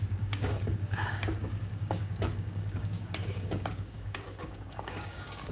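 A flat spatula scrapes and stirs a wet mix of anchovies and grated coconut in a clay pot, in repeated irregular strokes against the pot. A steady low hum runs underneath.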